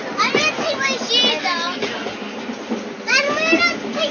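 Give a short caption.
Heritage railway carriage running along the line, heard at an open window: rushing air and a dense, fast rattle of wheels and coachwork.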